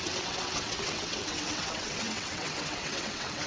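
Fountain jets splashing steadily into a pool, a constant rush of falling water, with faint voices in the background.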